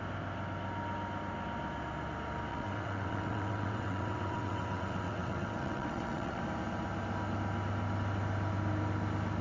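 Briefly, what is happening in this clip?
Two Vossloh G 1206 diesel-hydraulic locomotives running slowly past at close range, their diesel engines giving a steady heavy drone with a high whine over it. The sound swells a little as each locomotive goes by.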